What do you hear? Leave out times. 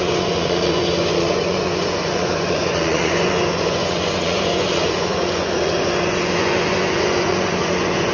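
Heavy construction machine's diesel engine running steadily, a constant droning hum with a noisy mechanical wash over it.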